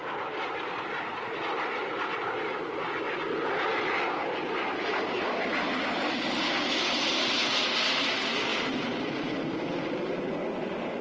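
Jet noise of a de Havilland Comet airliner flying past: a steady rushing roar that swells to a peak with a strong hiss about two-thirds of the way through, then eases off.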